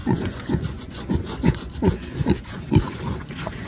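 Pot-bellied pig grunting softly in short, repeated grunts, about two or three a second, with its snout down at a blanket.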